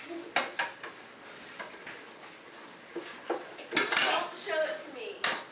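Metal pots and pans clanking and clattering in a lower kitchen cabinet as a pooper scooper is worked in among them, a series of sharp knocks, the loudest cluster about three and a half seconds in.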